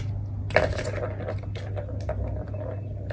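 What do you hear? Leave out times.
Plastic balls rattling and rolling around the tracks of a three-tier plastic cat ball tower toy as kittens bat at them, an irregular run of clicks and knocks. A steady low hum sits underneath.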